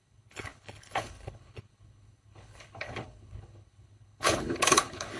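Socket ratchet clicking in quick runs from about four seconds in, as a spark plug is worked out of a scooter engine for a compression test. A few faint knocks come before, as the socket is set on the plug.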